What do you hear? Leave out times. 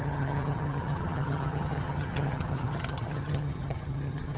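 Steady low rumble of engine and tyre noise heard inside a moving car's cabin, with a few faint scattered ticks.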